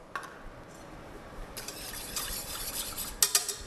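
Wire whisk beating egg, sugar and corn flour in a stainless steel bowl: a fast, scratchy scraping of wire on metal that starts about two seconds in, with a couple of sharp clinks near the end.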